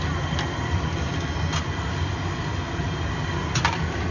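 Steady low rumble of a street-food stall's surroundings, with a few sharp clinks of steel utensils and plates, two close together near the end.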